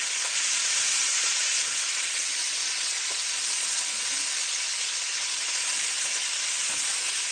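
Fresh bratwursts frying in oil in a stainless steel pot, with a steady sizzle. A few faint knife taps on a wooden cutting board come through as the onion is diced.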